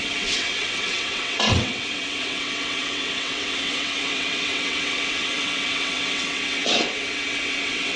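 Steady hum of a small electric motor with a constant tone, broken by two sharp knocks, one just under two seconds in and one about seven seconds in.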